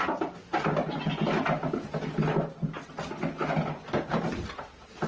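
Goat kids jostling at their mother on a wooden milking stand to nurse, with a dense run of short irregular knocks and scuffs from hooves on the boards.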